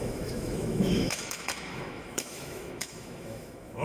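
Five sharp hand slaps spread over about two seconds: a coach smacking a weightlifter's back and shoulders to rouse him just before his attempt.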